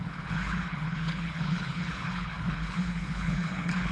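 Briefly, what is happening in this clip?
Ice hockey play in a rink: skates scraping the ice and scattered sharp clacks of sticks and puck, over a steady low hum.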